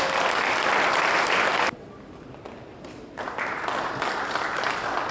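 Audience applause in a large hall. It cuts off abruptly about two seconds in. A second, softer round of applause starts about three and a half seconds in.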